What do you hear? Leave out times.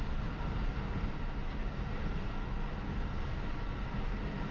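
Diesel railcar running along the line: a steady engine drone and wheel-on-rail rolling noise with a faint steady whine.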